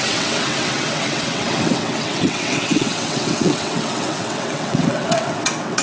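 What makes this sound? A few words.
wok cooking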